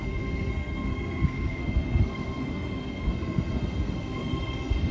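Great Western Railway passenger train at the station: a steady low rumble with several steady high tones over it, and a few low thumps.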